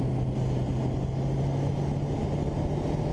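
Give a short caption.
Motorcycle engine running at speed, its note rising and falling as the throttle opens and closes through the bends.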